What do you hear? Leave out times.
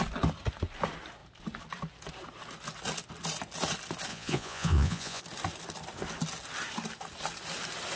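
Packaging being handled: gloved hands sliding and tapping on a cardboard box and its sleeve.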